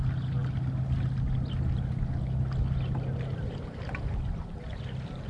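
Steady low hum of the bass boat's motor, easing for a moment past the middle, over a low rumble with faint scattered ticks and lapping.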